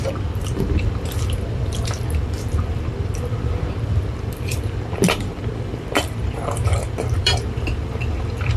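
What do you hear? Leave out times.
A person chewing spaghetti close to the microphone: soft wet mouth clicks and smacks scattered throughout.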